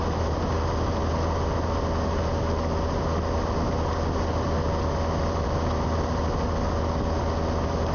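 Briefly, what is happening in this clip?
Cessna 172's piston engine and propeller running steadily in cruise flight: an unbroken low drone with a constant hum above it.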